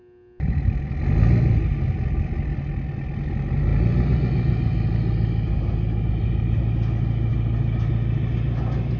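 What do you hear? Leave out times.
Dual-rear-wheel pickup truck towing a loaded trailer drives past, its engine pulling under load and rising in pitch as it accelerates.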